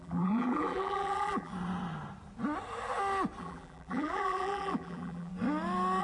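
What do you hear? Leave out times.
Cows mooing.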